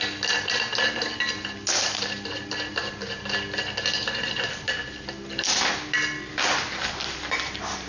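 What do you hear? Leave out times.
Clanks and clinks of a cast-iron cross-drilled Mercedes-Benz brake rotor and wheel hub being handled and turned over.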